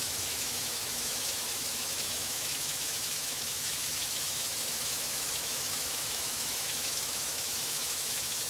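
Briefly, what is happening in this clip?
Heavy downpour in a severe thunderstorm: a steady, even hiss of rain falling on trees, lawn and street.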